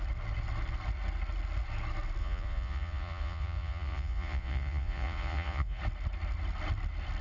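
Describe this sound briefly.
31 hp Mud Buddy Hyperdrive surface-drive mud motor running steadily, pushing an aluminium boat under way, heard close up from on board with a deep, continuous hum.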